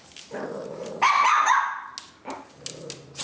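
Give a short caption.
Shih Tzus barking over and over in short loud bursts, excited barking as they play with a toy.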